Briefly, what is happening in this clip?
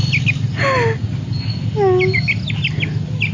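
Bird chirps and several short falling calls scattered through, over a steady high insect drone.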